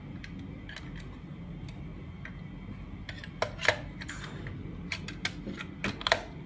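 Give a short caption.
Hands handling a plastic device casing and its battery pack: scattered small clicks and taps of plastic, over a steady low hum.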